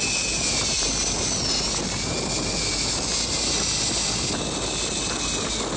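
Steady wind and boat rumble, with a motor whine that wavers in pitch and stops about five and a half seconds in.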